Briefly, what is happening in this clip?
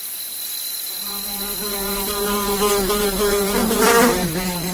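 A fly buzzing in flight, its wingbeat hum rising and falling in pitch and loudness as it passes close. There are two passes.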